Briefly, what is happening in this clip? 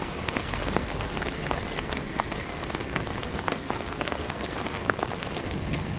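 Heavy rain falling steadily onto a flooded street.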